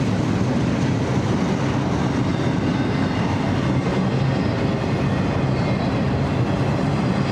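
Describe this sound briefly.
Freight locomotive air horn sounding the grade-crossing signal: two long blasts, a short one and a final long one.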